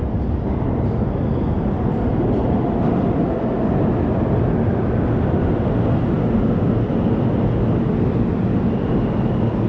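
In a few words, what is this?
subway train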